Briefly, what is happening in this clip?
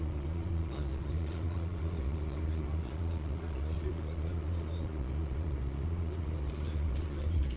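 Volvo Ailsa double-decker bus's front-mounted turbocharged six-cylinder diesel engine under way, heard from inside the lower deck.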